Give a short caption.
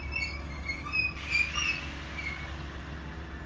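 JR West 105 series electric train pulling slowly into the platform, with a steady low running rumble.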